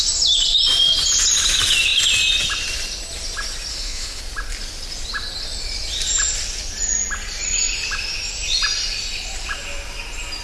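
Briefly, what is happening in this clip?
Woodland birdsong: several songbirds singing over one another with trills and whistles.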